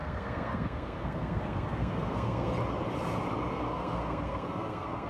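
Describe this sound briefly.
Street traffic noise.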